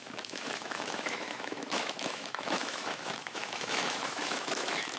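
Packaging crinkling and rustling as it is handled, with many small crackles and a few sharper crunches.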